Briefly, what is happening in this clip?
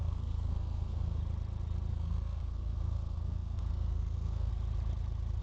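Single-engine piston light aircraft's engine and propeller heard from inside the cabin, a loud steady low drone at high power during the takeoff roll.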